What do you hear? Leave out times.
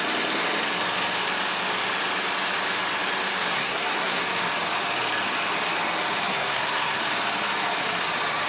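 Zero-turn riding mower's engine running steadily after start-up.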